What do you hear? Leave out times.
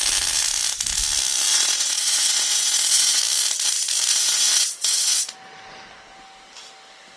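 MIG welder arc welding a tube chassis.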